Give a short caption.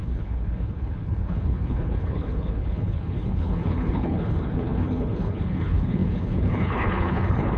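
Jet engines of a departing Airbus A330 freighter.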